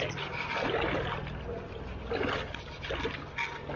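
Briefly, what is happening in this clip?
Shallow river water splashing and trickling over stones.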